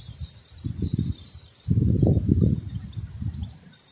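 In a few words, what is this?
insect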